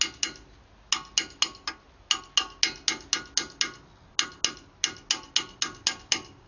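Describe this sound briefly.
A steel hand tool used in place of a mallet, tapping the metal grease cap on a front wheel hub to knock it loose.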